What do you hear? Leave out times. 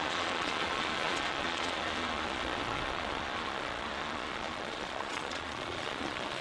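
A 2006 Four Winns 215 Sundowner's MerCruiser 4.3-litre MPI V6 sterndrive running with the boat underway, over steady rushing water.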